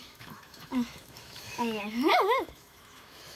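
A child's wordless voice: a short sound about half a second in, then a drawn-out vocal sound whose pitch wavers up and down about one and a half seconds in.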